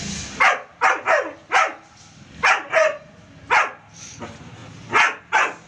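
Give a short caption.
Dog barking repeatedly.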